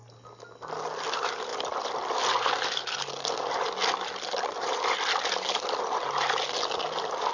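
Hill snails being scrubbed and stirred by hand in a basin of water: a busy clatter of shells rubbing and knocking together with sloshing water, starting about half a second in.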